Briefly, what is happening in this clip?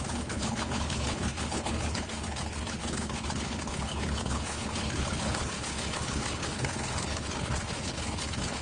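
Fuel altered drag car's nitro-burning injected V8 idling through open headers: a steady, loud cackle.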